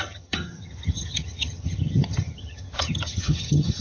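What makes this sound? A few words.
water splashing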